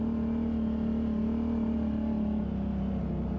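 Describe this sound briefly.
ATV engine running steadily while riding over a gravel track.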